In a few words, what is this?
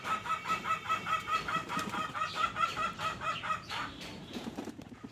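chicken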